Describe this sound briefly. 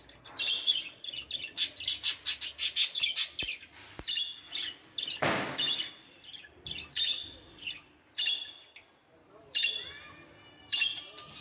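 Budgerigars chirping.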